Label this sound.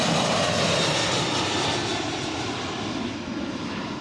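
jet airliner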